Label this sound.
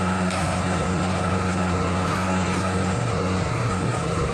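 engine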